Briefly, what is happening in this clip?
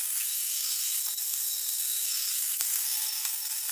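Festool Domino XL DF 700 EQ joiner running and plunging its oscillating cutter into hardwood to cut a mortise.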